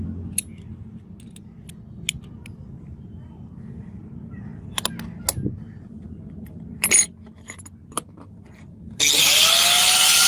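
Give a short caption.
A few light clicks and taps of small metal parts being handled, with one sharp knock.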